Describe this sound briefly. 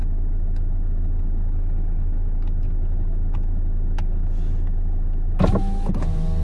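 Hyundai Avante's cabin with a steady low hum from the car.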